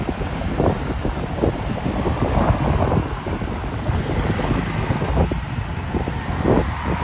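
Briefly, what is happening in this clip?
Road traffic driving past: cars and motor scooters, with wind buffeting the microphone.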